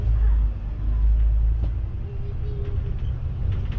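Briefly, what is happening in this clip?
Double-decker bus engine and body rumble heard from the upper deck as the bus pulls away from a stop.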